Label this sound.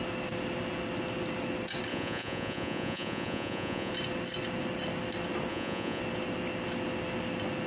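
nuts and bolts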